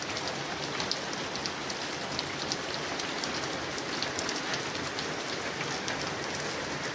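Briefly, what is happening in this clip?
Steady rain falling on hard surfaces, a continuous hiss dotted with many small drop ticks.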